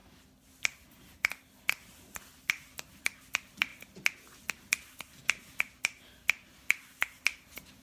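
Fingers snapping in a steady rhythm, about three snaps a second, starting a little over half a second in.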